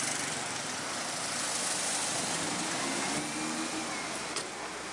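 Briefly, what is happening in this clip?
Supercar engines on the street. A Lamborghini Gallardo's V10 accelerates.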